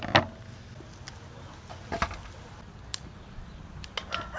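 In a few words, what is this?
scissors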